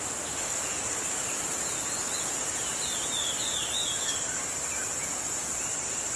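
Steady high-pitched chorus of insects, over a background hiss. A quick run of bird chirps comes about two to three seconds in, with a few fainter ones later.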